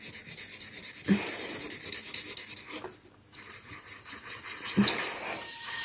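Felt-tip marker scratching over squared paper in quick short strokes, colouring in squares, with a brief pause a little past halfway and a couple of light knocks.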